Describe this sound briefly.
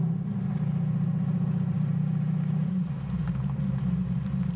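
A 1969 Ford Mustang's 357-cubic-inch V8 runs at low revs as the car rolls slowly away.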